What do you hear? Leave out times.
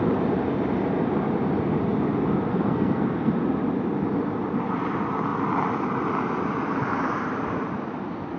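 Three Pratt & Whitney PW4000 turbofans of a McDonnell Douglas MD-11F freighter at takeoff power: a loud jet roar as the aircraft rolls, lifts off and climbs away.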